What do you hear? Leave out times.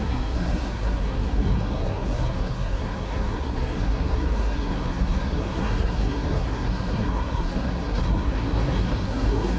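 Norfolk Southern freight train rolling past, a steady rumble of cars on the rails.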